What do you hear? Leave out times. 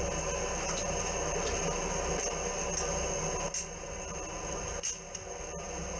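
High-pressure drain jetter's engine and pump running steadily, with scattered sharp clicks and knocks from the hose being worked in the manhole.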